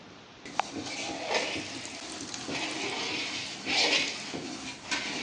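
Thick tamarind-and-apricot chutney bubbling and hissing in a metal karahi over the flame while liquid food colour is poured in, the hiss swelling in surges every second or so. A sharp click about a second in.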